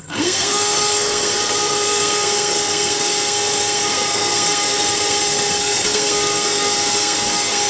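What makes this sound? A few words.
cleaning machine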